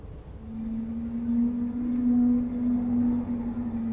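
Soundtrack drone: a steady low hum fades in about half a second in and swells over a deep, noisy rumble.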